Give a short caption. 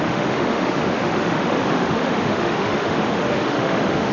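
Blizzard wind blowing through a forest: a steady, even rushing noise with no distinct gusts or breaks.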